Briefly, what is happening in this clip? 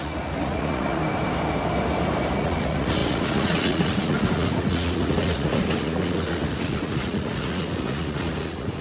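Freightliner Class 66 diesel locomotive running through close by, its two-stroke V12 engine a steady drone that grows louder as it nears.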